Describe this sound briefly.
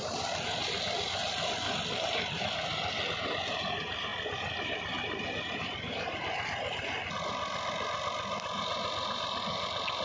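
Tractor diesel engine running steadily under load, driving a 12-inch centrifugal tubewell pump, with water gushing from the discharge pipe.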